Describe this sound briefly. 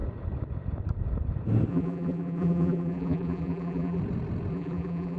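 Diesel pickup truck engine running steadily, its pitch and texture shifting at several cuts.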